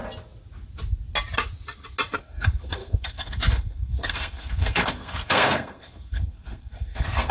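Metal griddle spatula clinking and knocking against a plate as a grilled sandwich is set onto it: a series of sharp clicks, the loudest about five and a half seconds in, over a low rumble.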